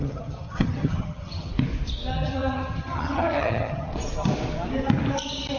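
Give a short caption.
A basketball bouncing on a hard court during a game.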